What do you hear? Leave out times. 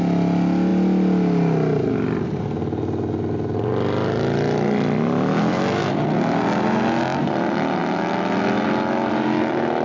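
Big-bore 135 cubic inch Harley-Davidson Milwaukee-Eight V-twin with an aftermarket exhaust, revving up and down hard.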